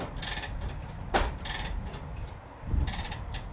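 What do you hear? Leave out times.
Steel tie-down chains being handled on a flatbed trailer deck: a string of sharp metallic clinks and knocks.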